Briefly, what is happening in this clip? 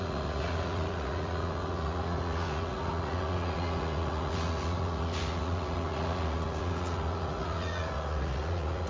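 Kittens mewing over a steady low hum, with a few short clicks.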